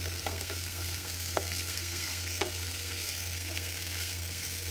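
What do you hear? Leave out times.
Potato and pointed gourd (parwal) pieces sizzling in oil in a non-stick frying pan while a spatula stirs them, with scattered light scrapes and clicks of the spatula against the pan. A steady low hum runs underneath.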